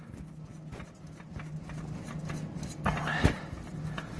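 Gloved hand spinning a new Fram oil filter onto its threaded mount by hand: faint rubbing and small ticks, with one louder scrape or knock about three seconds in.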